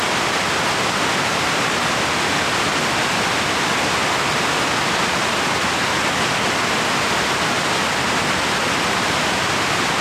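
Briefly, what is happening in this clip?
Saint-Charles River water pouring over the Joseph-Samson dam, a loud, steady, unbroken rush.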